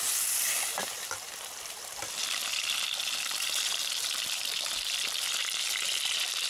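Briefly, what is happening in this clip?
Chicken and potato slices sizzling and frying in a camp frying pan over a wood fire.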